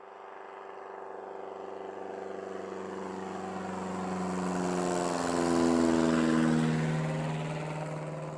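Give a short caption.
Cessna 170B light plane with a 180 hp engine making a low pass.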